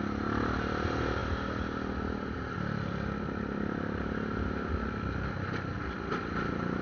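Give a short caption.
Motorcycle engine running in stop-and-go traffic.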